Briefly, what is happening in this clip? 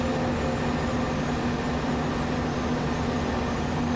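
JR Kyushu 817 series electric train running at steady speed, heard from behind the driver's cab: the continuous rumble of wheels on track, with a steady hum held throughout.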